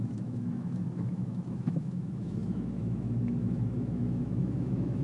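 Steady low rumble of a car's engine and tyres heard from inside the moving car's cabin, with a single click about one and a half seconds in.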